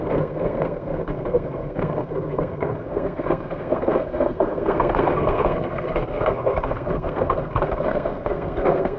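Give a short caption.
A thin jet of mercury pouring into a small clear trough, splashing and pattering steadily.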